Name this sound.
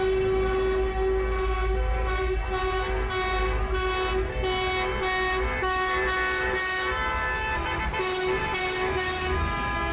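truck horn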